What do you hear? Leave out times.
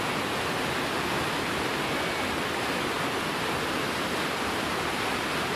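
Loud, steady rush of a large whitewater rapid, an even wall of water noise that neither rises nor falls.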